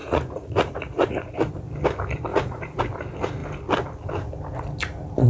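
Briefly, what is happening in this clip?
A person eating close to the microphone, chewing and crunching raw lettuce, cucumber and rice noodles in a spicy salmon salad. There are many small crisp crunches and mouth clicks.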